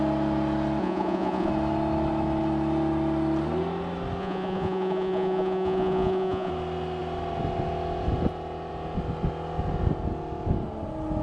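Aerial work lift's engine running under load as the platform is raised, its note stepping up about three and a half seconds in and dropping back near the end as the lift tops out. A few short knocks come in the latter half.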